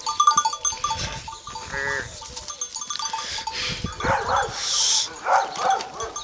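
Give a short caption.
Sheep bells clinking over and over as a flock of sheep moves about.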